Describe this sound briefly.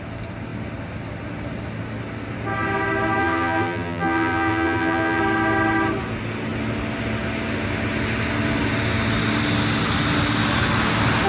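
Rail track maintenance machine running along the track and passing close by, its chord horn sounding two long blasts, a short one and a long one: the grade crossing warning signal.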